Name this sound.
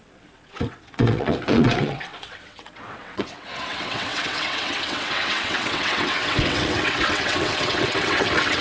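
kitchen sink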